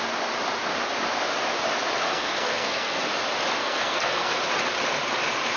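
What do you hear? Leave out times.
O-gauge model train running on the layout's track, a steady rushing rumble of wheels on rail.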